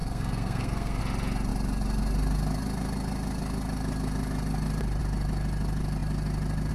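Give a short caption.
Nissan Navara's 2.5-litre turbo-diesel engine starting and idling, heard at the tailpipe of a 3-inch straight-through exhaust with an aftermarket muffler newly fitted.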